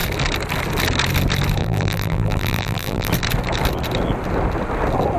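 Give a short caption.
A car driving slowly over loose gravel: steady road noise with many small clicks and knocks from stones under the tyres, over a low engine hum.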